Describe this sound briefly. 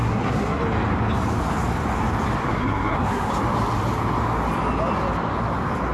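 Outdoor road-traffic noise: a steady low hum of vehicles with faint, indistinct voices.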